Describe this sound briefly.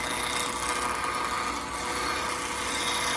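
A table saw running and cutting a wooden block.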